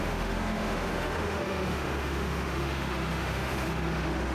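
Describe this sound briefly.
Bull HD96 backhoe loader's diesel engine running steadily at low revs, its pitch shifting up and down a few times as the loader works.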